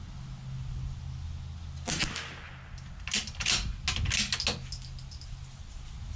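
.22 rimfire rifle firing once about one and a half seconds in: a sharp crack followed closely by a second crack, with a short ring-out. About a second later comes a quick run of five or so sharp metallic clicks as the action is worked.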